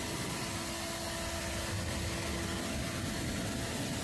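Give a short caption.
Handheld air blower switched on and running steadily with a constant whine, blowing dust out of a car's interior.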